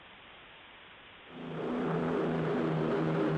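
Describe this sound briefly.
Static hiss.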